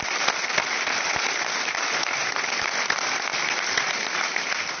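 A large audience applauding: dense, steady clapping of many hands.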